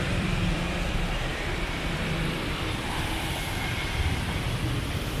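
Steady city street traffic noise, mostly a low engine sound with road noise, unbroken throughout.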